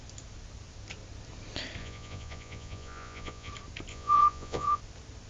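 A few short, soft whistled notes at one pitch, the loudest about four seconds in, over faint computer mouse clicks.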